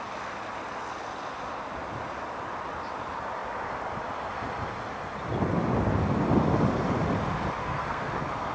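Wind gusting on the microphone about halfway through, a low buffeting swell that dies away over about two seconds, over a steady distant hiss of outdoor background noise.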